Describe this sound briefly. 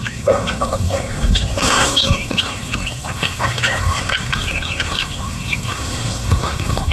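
A flock of free-ranging chickens clucking and calling.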